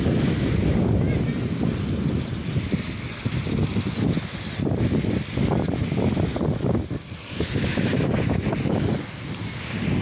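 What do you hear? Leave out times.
Wind buffeting a phone's microphone in uneven gusts, over the wash of surf on a beach, with indistinct voices of people around.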